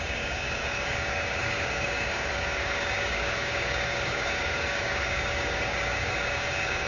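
Sovol SV02 3D printer's fans running while it heats up: a steady whirring hiss with a few faint steady tones, no motor moves.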